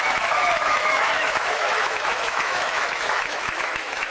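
Spectators applauding, a dense patter of clapping with a few voices calling out in the first second or so; the clapping dies down toward the end.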